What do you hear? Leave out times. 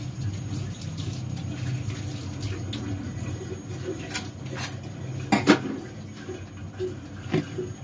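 Kitchen clatter as utensils and containers are handled and set down: a few sharp clinks and knocks.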